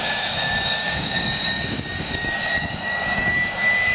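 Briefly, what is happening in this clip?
Bundespolizei Super Puma twin-turbine helicopter running on the ground during start-up, rotor turning. Its turbine whine rises steadily in pitch as the engines spool up, over a low rumble.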